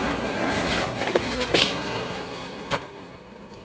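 Rustling of leafy cannabis branches and grow-tent fabric as the whole plants are handled and hung, with a few light knocks, fading out near the end.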